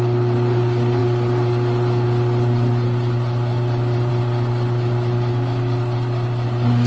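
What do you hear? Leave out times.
Grizzly G1007 mill-drill running steadily with a motor hum as its drill bit bores a small 1/8-inch cotter-pin hole sideways through a metal cap held in the vise.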